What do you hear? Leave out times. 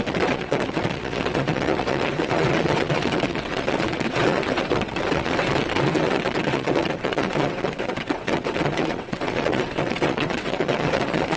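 Rain pattering on a car's roof and glass, heard from inside the car: a dense, steady patter of drops.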